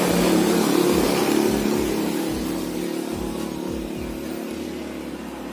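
A motor vehicle's engine running close by and fading away, a steady hum that gets gradually quieter.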